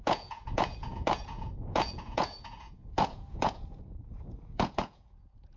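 Rapid pistol fire at steel plates, about nine shots, many in quick pairs. The hit plates ring with a clang after several of the shots, and the firing stops about four and a half seconds in.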